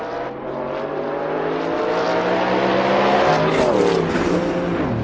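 A motor vehicle's engine running steadily, its pitch creeping up for a few seconds and then falling away over the last second and a half.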